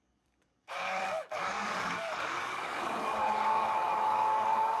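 Immersion blender switching on about a second in, stuttering once, then running steadily with a whine as it purées canned huitlacoche with broth, onions and garlic in a tall plastic beaker.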